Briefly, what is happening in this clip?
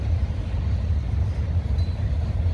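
Freight cars of a Union Pacific manifest train rolling past: a steady, even rumble of steel wheels on the rails.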